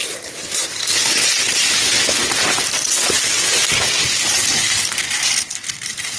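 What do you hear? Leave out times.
Tall grass and leafy undergrowth rustling and crackling in irregular bursts as someone pushes through on foot, with a few sharp cracks.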